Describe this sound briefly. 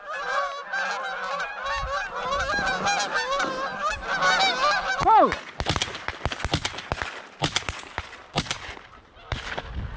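A flock of geese honking continuously, many calls overlapping.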